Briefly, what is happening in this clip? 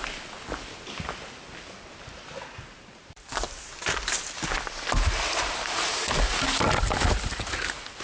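Dry dead branches and sticks cracking, snapping and clattering as they are broken and piled onto a stack of firewood, with rustling twigs throughout.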